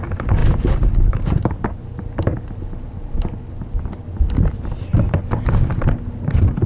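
Irregular knocks, bumps and rustles of handling and body movement right against the camera's microphone, a few of them sharp and loud.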